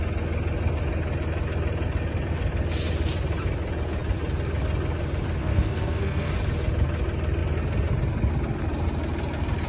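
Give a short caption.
Massey Ferguson 245 tractor's diesel engine running steadily with a low, even hum.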